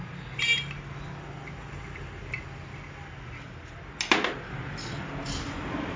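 Small steel parts of a Toyota 5L diesel injection pump clinking as they are worked loose and handled: a short ringing clink about a second in and a sharper, louder metal clack about four seconds in, with faint ticks between.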